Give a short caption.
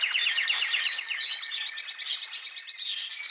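Birds chirping and calling, fairly quiet: many short, high notes sliding downward, repeated quickly over a fast chatter of chirps.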